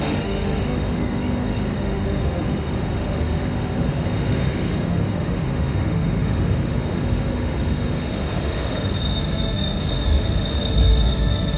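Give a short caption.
BTS Skytrain electric trains at an elevated station: a steady low rumble with a high motor whine that holds.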